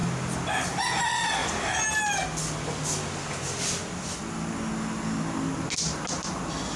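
A rooster crows once, a single arching call of about two seconds starting about a second in. Near the end come a few sharp clicks: a cue tip striking a ball and small pool balls knocking together on a mini pool table.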